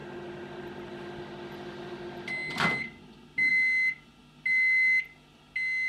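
Microwave oven running with a steady hum that stops with a click about two and a half seconds in as its timer runs out, followed by the oven's end-of-cycle beeps: a high tone about once a second, each beep about half a second long, five in all.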